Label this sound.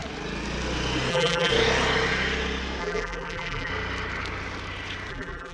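vehicle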